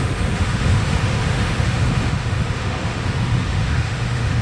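Steady low outdoor rumble with a faint steady hum over it.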